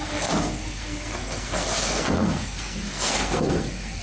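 Fabric rustling and soft knocks as a floor cloth is spread out and smoothed over a carpet by hand, in several short bursts.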